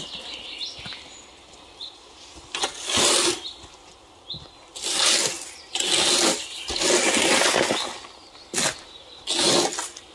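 Repeated rustling scrapes through dry garden debris, about eight short strokes with pauses between them.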